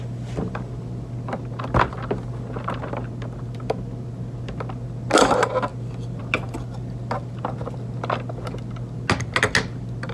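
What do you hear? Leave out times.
Irregular clicks and light taps of hands handling a glossy sphere and the clear plastic pieces fitted onto it, over a steady low hum.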